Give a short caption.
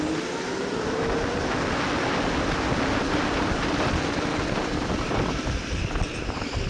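Electric go-kart motor whining, its pitch falling and rising with speed through the corners, with wind buffeting the helmet-mounted microphone.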